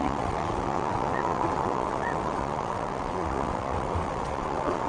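Steady outdoor background noise, with a couple of faint short calls early on and a few faint clicks near the end.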